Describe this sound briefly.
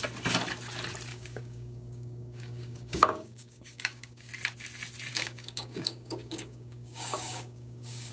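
A steady low hum with scattered light clicks and taps.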